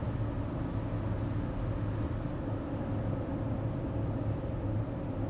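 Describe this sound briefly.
Steady outdoor city drone: a low, constant mechanical hum of traffic and machinery.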